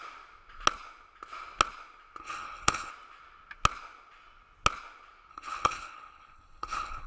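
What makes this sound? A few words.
gunshot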